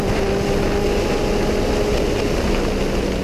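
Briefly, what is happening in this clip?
Kawasaki Z1000 inline-four engine cruising at highway speed, heavily mixed with wind rushing over the camera microphone.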